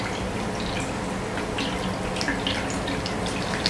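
Domestic cats licking and chewing food from a person's hands: quiet, irregular wet smacking clicks, a few a second, over a faint steady low hum.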